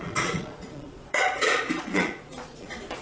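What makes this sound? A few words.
dishes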